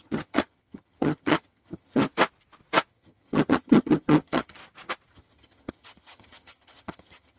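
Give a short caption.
Flat shovel scraping across a concrete floor, scooping sawdust and wood shavings, with knocks as the loads are dumped into a plastic wheeled bin.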